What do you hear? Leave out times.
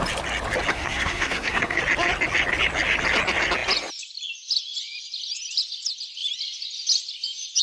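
Ducks quacking over a steady noisy background.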